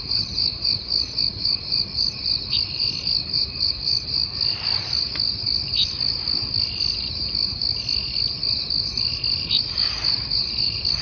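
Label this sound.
insects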